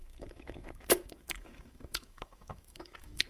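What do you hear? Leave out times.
Close-miked chewing and biting as a man gnaws meat off a sauced rib held in both hands, with many sharp, wet mouth clicks at an uneven pace.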